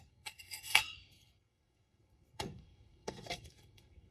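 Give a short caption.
Stainless steel wood-burning camp stove parts and metal cups clinking and knocking against each other and the wooden tabletop as they are unpacked and set up: a scattering of separate clinks.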